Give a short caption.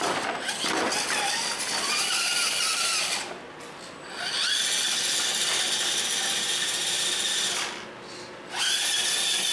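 Everest 10 1/10-scale RC crawler's electric motor and gears whining in short throttle bursts that rise and fall in pitch, after a quiet start with a single sharp click.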